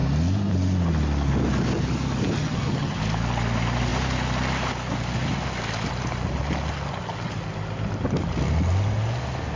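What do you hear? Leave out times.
Off-road vehicle engine revving up and down several times, over a steady rushing noise.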